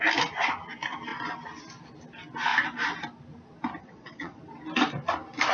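Stainless steel cutlery and its packaging being handled: several short bursts of rustling with light clicks and taps.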